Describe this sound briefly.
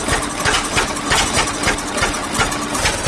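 1926 Ford Model T's four-cylinder engine running unevenly in a rapid, irregular pulse, firing on only some of its cylinders: the front cylinder is thought not to be firing at all.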